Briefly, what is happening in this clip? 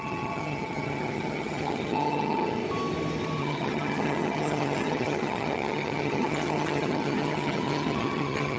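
Airport-line electric multiple unit rolling slowly past on the near track, its wheels rumbling on the rails and growing louder. Over the rumble, steady whining tones jump between pitches.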